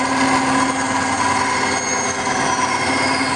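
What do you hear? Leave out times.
Benchtop bandsaw running with a steady hum, its blade cutting through a block of balsa wood. The sound swells louder in several stretches.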